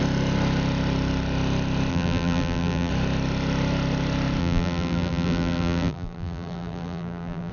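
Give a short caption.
Small outboard motor running steadily at cruising speed, driving a canoe.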